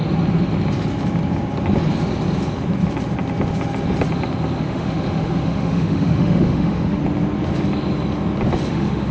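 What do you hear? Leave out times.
Caterpillar C13 ACERT diesel engine of a NABI 40-SFW transit bus, heard from the rear seats.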